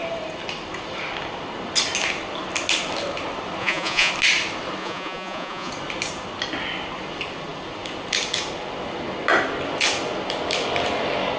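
Cooked crab shell being cracked and picked apart by hand: irregular sharp cracks and clicks, with louder snaps about four and a half seconds in and again about nine and a half seconds in.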